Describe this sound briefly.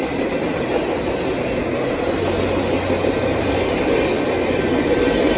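Passenger cars of a train rolling past.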